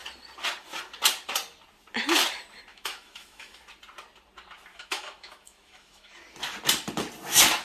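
Scattered plastic clicks and knocks of a Nerf toy dart blaster being handled, with louder ones about half a second in, about two seconds in, and a cluster near the end.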